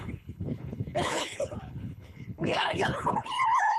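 Excited children's voices in bursts of squealing and laughing-like cries, high and wavering, the loudest near the end.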